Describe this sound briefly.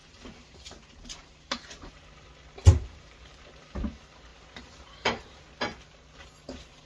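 A spatula clicking and scraping against a hot metal skillet as sliced peppers and steak are stirred, with a faint sizzle underneath.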